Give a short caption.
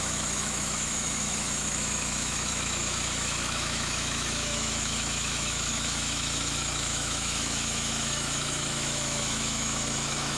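Woodland Mills HM122 bandsaw mill running steadily on its small Kohler gas engine while the band blade saws lengthwise through a hickory log.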